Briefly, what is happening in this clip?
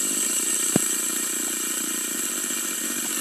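Two ball-bearing fidget spinners whirring as they spin down on a hard table, a steady buzzing hum.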